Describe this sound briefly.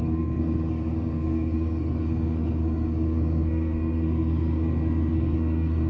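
Cabin noise of a Boeing 737-900ER in its climb, heard from a window seat beside the wing: the CFM56-7B turbofans' steady drone, a deep hum with a few steady whining tones over the rush of air.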